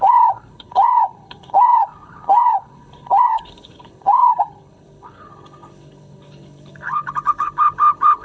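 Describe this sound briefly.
Zebra dove (perkutut) singing: short bursts of rapid staccato cooing notes.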